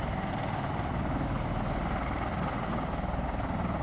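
Boeing 787 Dreamliner's twin turbofan engines heard from the ground as the airliner flies past: a loud, steady jet engine noise with a low rumble beneath.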